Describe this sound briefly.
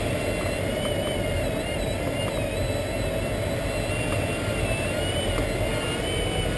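Steady rush of airflow in the cockpit of an SZD-51-1 Junior glider in flight, with a thin high tone wavering up and down in pitch above it.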